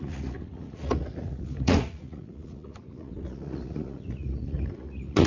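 Wheeled trash can being pulled along pavement, its wheels rumbling steadily, with sharp knocks about a second in, two seconds in and a louder one near the end as the bin bumps and its lid knocks.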